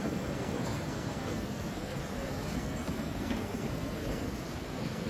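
Steady, loud din of jute sack-making machinery running, with a few faint clicks.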